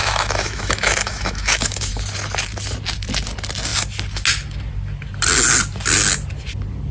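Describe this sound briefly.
Paper rustling and scraping as decorative scrapbook papers are handled, rubbed with a handheld adhesive applicator and pressed flat.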